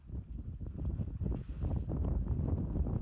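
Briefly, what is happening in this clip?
Wind buffeting the microphone.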